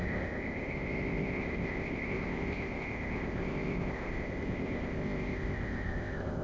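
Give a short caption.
Big-bike motorcycle engine pulling hard at highway speed with wind noise. The engine pitch climbs steadily, drops briefly at a gear change and climbs again.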